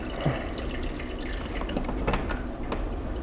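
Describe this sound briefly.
Brewed coffee dripping faintly from an AeroPress into a mug as the plunger is pressed down slowly and firmly, with a few small ticks from the brewer.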